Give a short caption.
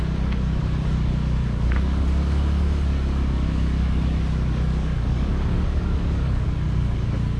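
Motor scooter engine running steadily under way, heard from the rider's position.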